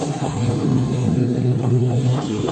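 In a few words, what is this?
engine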